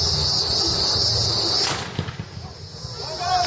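A single black-powder cannon shot about one and a half seconds in, a short sharp crack that the camera records much quieter than it really was. Right after it the background buzz and voices drop away and slowly come back.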